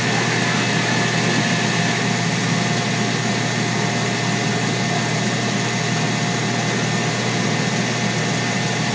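Seattle's Best self-serve coffee machine running while it dispenses coffee and then frothed milk into a cup: a steady hum with a hiss over it that cuts off just before the end, as dispensing finishes.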